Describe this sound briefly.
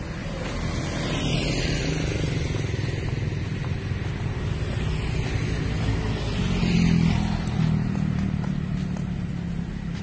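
Road traffic: motor vehicles passing one after another with engine and tyre noise over a steady rumble.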